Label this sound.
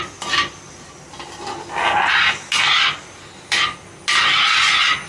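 spoon in pan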